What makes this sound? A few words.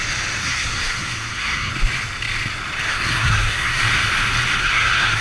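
skis on snow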